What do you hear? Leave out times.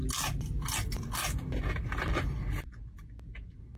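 Close-up crunching and chewing of crispy Jack in the Box tiny tacos: a run of sharp crunches at the first bite.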